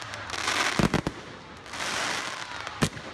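Aerial fireworks: shells bursting with sharp bangs, loudest about a second in and again near the end, over a dense crackling hiss from showers of white glittering stars.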